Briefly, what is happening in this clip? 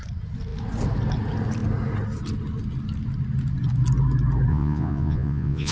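A person chewing cheese curds close to the microphone, in long swells of mouth noise.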